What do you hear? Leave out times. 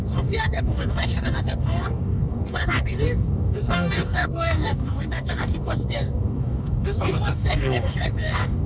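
Steady low road and engine rumble inside a car's cabin at highway speed, with voices talking over it.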